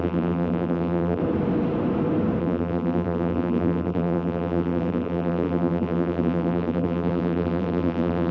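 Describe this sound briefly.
Steady road and tyre noise with engine drone inside a car cabin at motorway speed.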